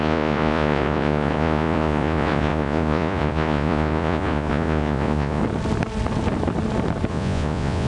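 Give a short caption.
Quadcopter drone's motors and propellers buzzing steadily, heard from the drone's own camera, with wind rushing over the microphone.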